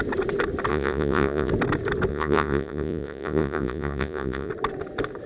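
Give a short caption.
Irregular rapid clicks and knocks over a steady low rumble: an airsoft player's gear rattling and footsteps as they move quickly, picked up by a body- or gun-mounted camera.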